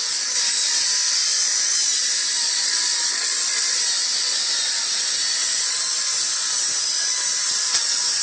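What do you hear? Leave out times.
Ryobi cordless circular saw with a Diablo blade ripping lengthwise through 5/8-inch plywood, the motor running steadily under load the whole cut.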